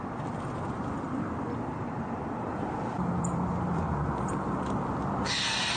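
A brief flutter of small bird wings, about half a second long, as a dark-eyed junco lands on the fence rail, over steady low background noise. A couple of faint ticks come a second or two before it.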